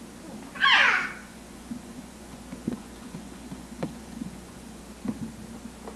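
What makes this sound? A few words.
child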